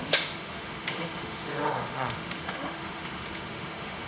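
A child's voice talking over a steady low hum, with one short sharp click about a third of a second in.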